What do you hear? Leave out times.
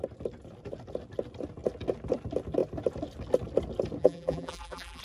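Goat kids suckling milk from the nipples of a bottle feeder bar, a fast, continuous run of sucking and slurping.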